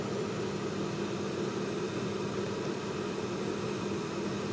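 Steady room hum with an even hiss, like a fan or air conditioner running; there are no distinct events.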